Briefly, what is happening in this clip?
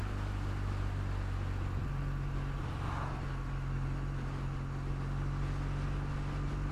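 Kawasaki W800's air-cooled parallel-twin engine running steadily at cruising speed over a constant rush of wind and road noise.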